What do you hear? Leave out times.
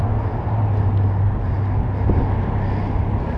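Steady road traffic noise heard from a moving bicycle.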